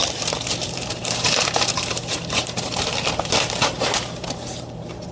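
Small clear plastic bags crinkling and crackling as they are handled, with a few sharper crackles, dying down near the end.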